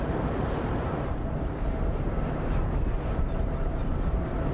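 Large container ship passing under way: a steady low engine rumble, with wind buffeting the microphone.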